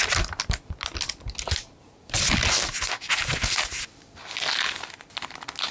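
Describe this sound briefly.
Baking paper crinkling and rustling in irregular bursts as it is wrapped around a cream-filled roll cake, pressed, and peeled back off.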